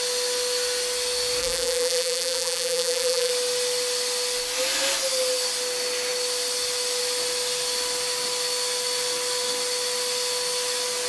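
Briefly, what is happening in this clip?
Steady electric motor running and moving air: a constant whine with a hiss of airflow, unchanging throughout.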